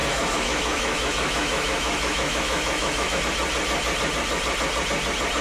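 BMW M57 straight-six turbo-diesel cranking steadily on its starter motor without firing: the fuel pump is not connected and the fuel rail pressure sensor is unplugged, so the engine cannot start.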